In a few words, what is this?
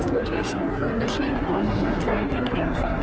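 rocket engine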